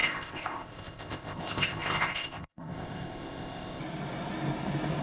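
Charcoal poured from a paper bag into a kettle grill, clattering for about two and a half seconds. After a brief break, a handheld gas torch hisses steadily as it lights the charcoal.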